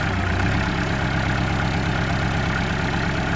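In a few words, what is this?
tractor engine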